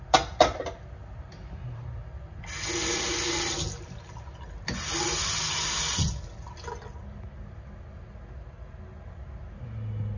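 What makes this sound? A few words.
faucet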